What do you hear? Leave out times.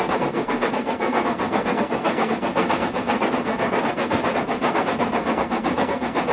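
Hunslet saddle-tank steam locomotive running, heard from the footplate, with a quick, steady beat of exhaust and running gear.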